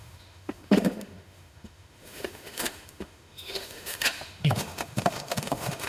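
Kiwi fruit being crushed with a metal hand masher in an aluminium pot: a single knock about a second in, then a run of irregular clicks and wet squishes as the masher presses the fruit against the pot.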